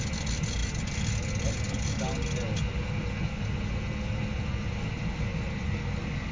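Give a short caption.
Fishing boat's engine running steadily with a deep, even rumble.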